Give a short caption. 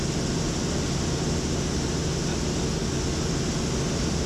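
Helicopter in flight heard from inside the cabin: a loud, steady drone of engine and rotor that holds unchanged throughout.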